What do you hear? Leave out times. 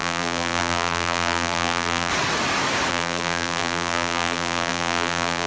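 Steady, even rushing noise with no separate events and no change in level.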